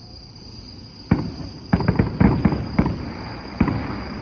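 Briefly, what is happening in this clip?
Fireworks going off.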